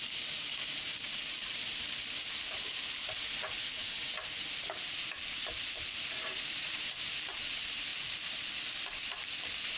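Sliced vegetables and sausage sizzling steadily in a frying pan on the stove. From about three seconds in, they are stirred with chopsticks, which make scattered sharp clicks against the pan and the food.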